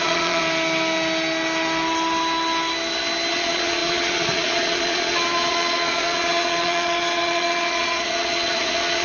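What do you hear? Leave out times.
Router in a router table running steadily with a high whine as a wooden board is fed along the fence past the bit, with a vacuum pulling dust through the hose on the fence.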